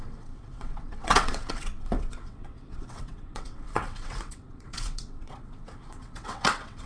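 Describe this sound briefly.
Hands opening a 2016-17 Upper Deck Series 1 hockey Mega box.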